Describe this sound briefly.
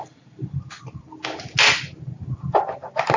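Trading-card packaging and boxes being handled on a counter: an irregular series of short, sharp clicks, taps and crinkles, with a few brief pauses.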